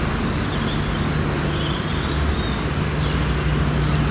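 Outdoor ambience: a steady low hum with a few faint, high bird chirps, including one short warbling call a little past the middle.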